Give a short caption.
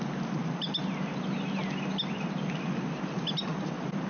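Northern cardinals calling.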